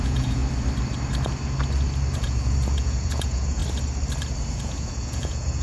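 A steady chorus of crickets over a low, steady rumble, with a few faint ticks.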